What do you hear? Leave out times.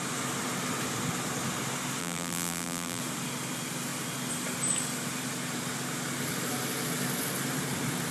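A large engine running steadily with a low, even hum, over a constant wash of outdoor noise.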